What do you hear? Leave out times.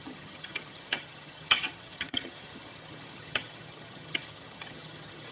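Metal tongs clicking and tapping as jalebi are turned in a pan of hot frying oil: scattered sharp taps.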